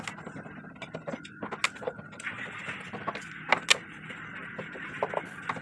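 Screwdriver working the screws out of a Polytron 32-inch LED TV's plastic back cover: irregular sharp clicks and ticks of metal on screw heads and plastic, the loudest about one and a half and three and a half seconds in, over a faint steady high tone.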